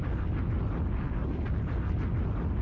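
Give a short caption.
Loud, steady rumbling noise with dense crackle through it, starting abruptly and holding at an even level.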